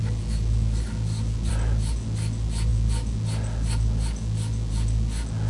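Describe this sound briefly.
Metal front cap being screwed onto a suppressor tube by hand.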